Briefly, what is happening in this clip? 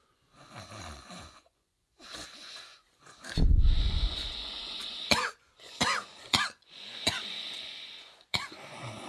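A man snoring loudly in his sleep.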